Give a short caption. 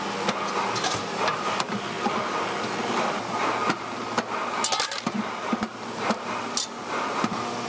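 Metal-working factory floor: a steady machine hum runs throughout, with frequent sharp metallic clanks and knocks from stainless steel sheet and machinery.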